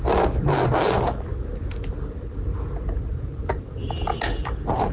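Hands handling two-pin LED capsule bulbs and a metal lamp socket cluster: rubbing and scraping, with a few small clicks and one sharp click about four and a half seconds in as the bulbs' pins are pushed into the sockets.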